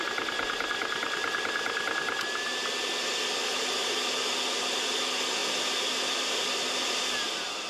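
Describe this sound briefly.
Vevor portable 12-volt PCP air compressor running with a fast steady rhythm, pumping a PCP air rifle's air cylinder up to pressure.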